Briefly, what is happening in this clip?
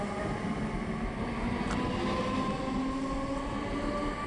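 Merseyrail electric multiple unit pulling out along the platform, its traction motors whining and rising slowly in pitch as it gathers speed, over the running noise of the train on the track.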